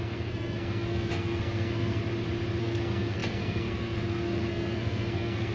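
Steady hum inside a tower crane cab: machinery and fan noise with a constant mid-pitched tone, while the load is held still. Two faint clicks come about one and three seconds in.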